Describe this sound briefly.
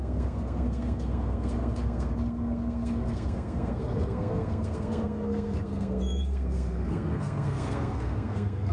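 City bus engine drone and road noise heard from inside the passenger cabin, steady and low.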